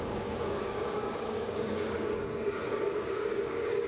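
Stockholm metro train running in the station: a steady rumble with a held whine.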